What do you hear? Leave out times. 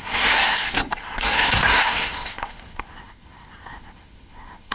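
Wind rushing over a handheld action camera on a pole, with loud crackling knocks and scrapes of handling, as a tandem paraglider comes in to land.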